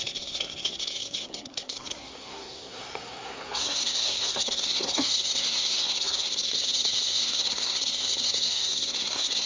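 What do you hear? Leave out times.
Western diamondback rattlesnakes rattling.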